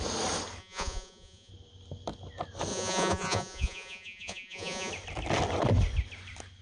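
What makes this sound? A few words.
outdoor ambience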